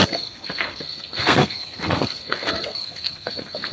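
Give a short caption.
Piglets eating mashed food from a plate held by hand: irregular wet smacks and clicks of chewing and snuffling.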